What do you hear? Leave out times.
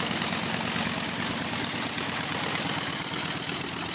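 Fleet Finch biplane's Kinner B-5 five-cylinder radial engine idling steadily with its propeller turning, a rapid, even beat.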